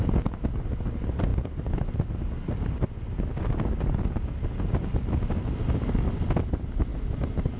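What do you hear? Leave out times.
Wind buffeting the microphone of a motorcycle riding at road speed, a constant low rumbling flutter over the bike's engine and road noise.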